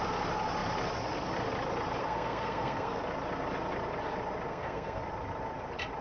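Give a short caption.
Heavy diesel truck driving slowly past close by.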